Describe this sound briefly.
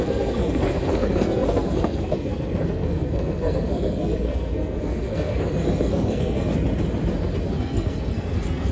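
Freight train of covered hoppers and tank cars rolling past close by: a steady, loud rumble of steel wheels on rail, with scattered clicks from the wheels.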